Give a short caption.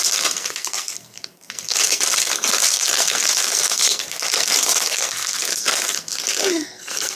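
A small bag of corn chips crinkling loudly as it is handled and opened, in two stretches.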